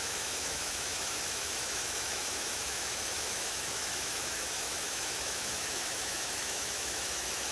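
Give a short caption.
Shallow, rocky creek rushing over stones in small rapids: a steady, unbroken rush of water.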